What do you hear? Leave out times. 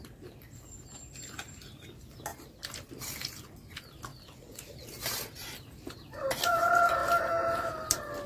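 Chickens calling.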